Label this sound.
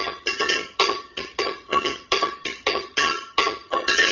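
metal clinking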